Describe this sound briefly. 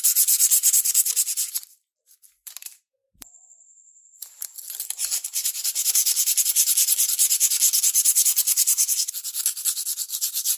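Silicon carbide sandpaper rubbed rapidly back and forth by hand over the bare metal body of a scale-model car, a fast steady scratching.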